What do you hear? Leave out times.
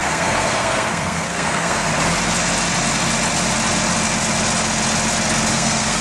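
A 15-inch gauge diesel locomotive's engine running steadily at low revs as it approaches slowly and draws up close alongside.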